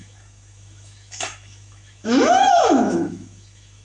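A girl's wordless vocal exclamation, about a second long and loud, rising and then falling in pitch, about two seconds in, as she tastes sugar. A faint tap comes shortly before it.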